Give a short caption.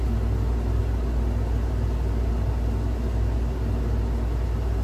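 Steady low rumble of background noise, even throughout.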